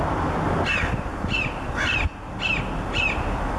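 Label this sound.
hawk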